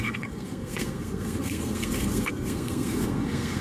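Handling noise on the camera's microphone: rubbing with a few sharp clicks over a steady background hiss, as the fogged-up lens is wiped clear.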